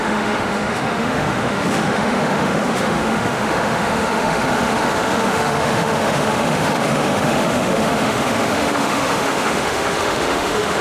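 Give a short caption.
Vintage double-decker bus diesel engine running as the bus moves off and drives along the street, its engine note rising and falling.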